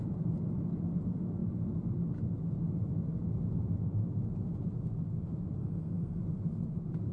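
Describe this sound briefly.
Engine and tyre noise inside the cabin of a car driving along a hill road: a steady low drone.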